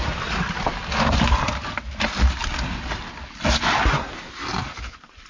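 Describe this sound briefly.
Loose stones and dry leaf litter crunching and scraping underfoot as someone clambers through a narrow concrete-and-rock passage, in uneven bursts with short pauses, along with the knocks and rustles of the camera being handled.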